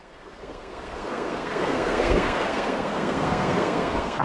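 Surf on the beach: a wave breaking and washing in, swelling over about two seconds and then slowly fading.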